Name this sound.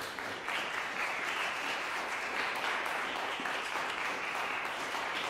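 audience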